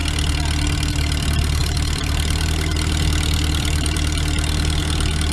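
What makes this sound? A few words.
engine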